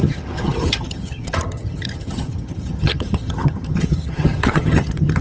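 Handling noise: scattered light clicks and taps from fingers working the plastic connector and green locking strip of an O2 sensor wiring harness, right up against the phone. The loudest cluster comes about four and a half seconds in.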